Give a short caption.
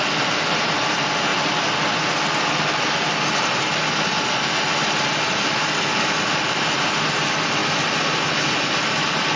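Bus engine and road noise heard steadily from the driver's cab at highway speed.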